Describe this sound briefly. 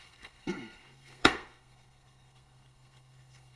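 A cold-blued steel plate being handled and rubbed with fine steel wool on a plastic tray: light scrubbing with several sharp knocks as the plate meets the tray.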